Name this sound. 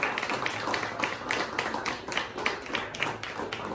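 applause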